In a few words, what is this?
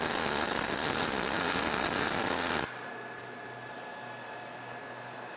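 welding arc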